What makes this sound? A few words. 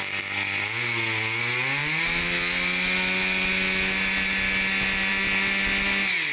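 brush cutter engine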